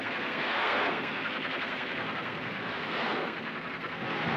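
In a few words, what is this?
machine gun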